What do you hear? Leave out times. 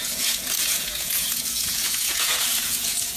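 Aluminium foil being squeezed and twisted by hand into a rod, giving faint, irregular crinkling crackles.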